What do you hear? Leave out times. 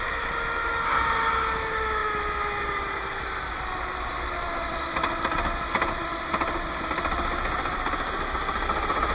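Go-kart engine running at low, moderate revs, its pitch easing down and picking up again several times as the kart rolls slowly, with a few faint clicks.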